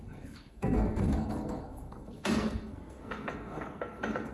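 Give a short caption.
Metal clunks and clicks from handling a lathe's tailstock-mounted die holder.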